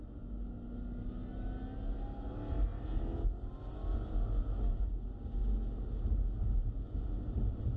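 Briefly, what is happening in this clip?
Dodge Hellcat Redeye's supercharged 6.2-litre HEMI V8 under hard driving, heard from inside the cabin, its pitch sweeping up and down several times as it accelerates and slows for corners over a steady low rumble.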